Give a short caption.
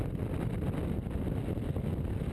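Wind rushing over a motorcycle-mounted action camera at road speed, with engine and tyre noise beneath.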